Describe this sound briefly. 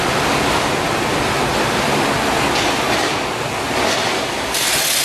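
Front rim of a 2005 Harley-Davidson FLHTCUI Electra Glide Ultra Classic, with its brake disc, spinning fast on a spin-test stand: a steady rolling rumble, with a few short clicks over it.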